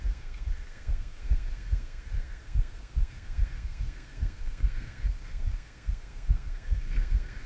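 Skis running along a packed snowy path, heard through a mounted point-of-view camera: a low, uneven thumping rumble, several knocks a second, with a faint hiss of the skis on the snow above it.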